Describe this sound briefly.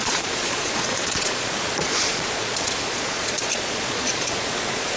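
Cooking gear and supplies being handled by hand.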